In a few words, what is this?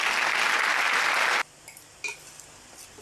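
cutlery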